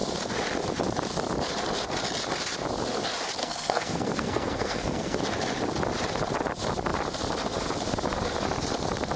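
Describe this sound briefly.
Strong wind rushing over a handheld camera's microphone while riding at speed down a ski slope, with the hiss of snow under the rider mixed in. The rush is loud and unbroken, swelling and easing slightly with speed.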